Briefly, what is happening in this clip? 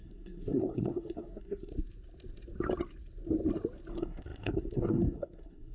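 Muffled underwater sound heard through a camera housing.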